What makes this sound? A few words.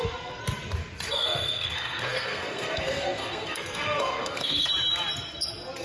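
ball bounce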